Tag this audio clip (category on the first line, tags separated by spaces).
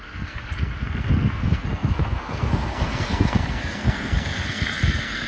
Soundscapes > Urban
traffic vehicle